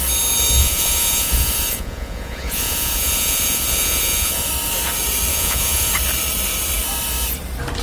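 Bridgeport milling machine cutting aluminium with an end mill: a steady whine of several high tones over the machine's low hum. The whine breaks off briefly about two seconds in, and near the end it stops and gives way to lower steady tones.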